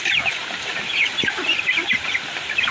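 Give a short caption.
A flock of 16-day-old broiler chicks peeping continuously, many short high calls overlapping.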